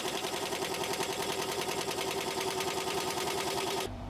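Pneumatic impact wrench hammering rapidly on a nut of an MCI MC9 bus's front air brake chamber, trying to break it loose. The hammering cuts off sharply about four seconds in.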